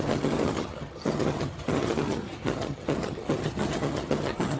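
Aerial fireworks launching and bursting in quick succession: a dense, irregular run of bangs and crackles, several a second.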